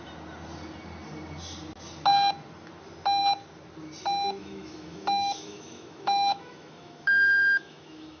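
Radio time signal from China National Radio's Voice of China, heard through a Tecsun PL-600 receiver's speaker: five short beeps a second apart, then one longer, higher beep that marks the top of the hour, 10 o'clock Beijing time.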